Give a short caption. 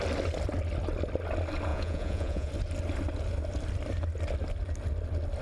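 Boat engine heard underwater as a steady low hum, with water rushing over the camera housing.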